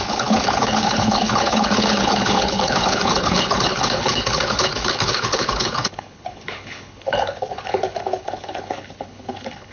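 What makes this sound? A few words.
whisk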